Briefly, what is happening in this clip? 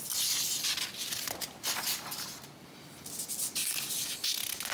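Paper rustling and sliding as a worksheet sheet is moved and turned to the next page.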